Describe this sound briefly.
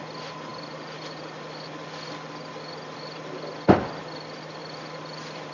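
Nissan Pathfinder engine idling with a steady hum while crickets chirp in a regular high-pitched pulse.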